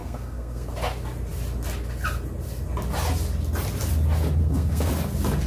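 Cardboard boxes and packing being handled and shifted: scattered light knocks and scrapes, then a low rumbling scrape in the second half as a box slides across cardboard.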